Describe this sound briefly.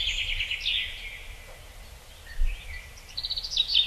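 Chaffinch singing, again and again.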